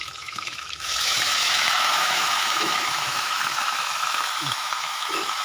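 Food frying in hot oil in a wok: a loud sizzle starts suddenly about half a second in and then holds steady, with a faint steady whine under it.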